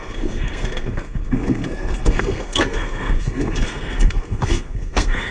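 Wind rumbling on the microphone of a small boat at sea, with several sharp knocks from handling of the fishing rod and gear, and a brief hissing rush near the end.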